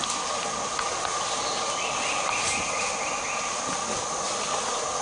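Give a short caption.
Equatorial rainforest ambience: a steady insect chorus at two pitches, one middle and one high.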